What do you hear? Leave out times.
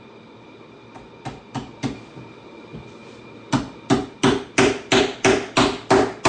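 Hand hammer striking a saddle's seat strainer as it is fastened down: a few light taps.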